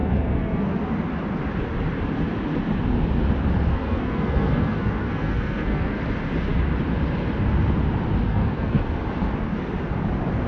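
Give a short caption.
Wind buffeting the microphone.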